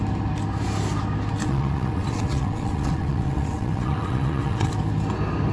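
2023 Bowman Platinum baseball cards being flipped through by hand, the cards sliding against one another with faint rustles and light ticks, over a steady low hum.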